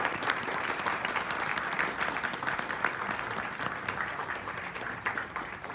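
Audience applauding, dense clapping that begins to fade near the end.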